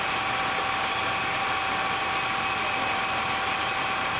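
Fire engine running steadily at standstill: an even engine drone and hiss with a constant high whine, unchanging throughout.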